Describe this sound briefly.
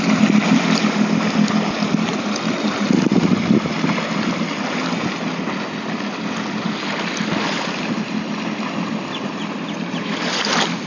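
Yamaha jet ski's engine running at low speed, a steady hum that grows louder and softer as it circles, over the wash of water churned up behind it.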